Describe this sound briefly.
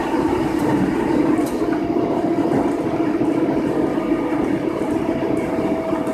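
Steady running noise inside a CP 592.0 diesel multiple unit in motion: an even hum of the MAN D2866 diesel engines mixed with wheel and rail rumble.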